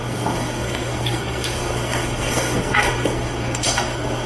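Eating king crab legs: scattered small clicks and cracks of shell being handled and eaten, with three sharper clicks in the second half, over a steady low hum.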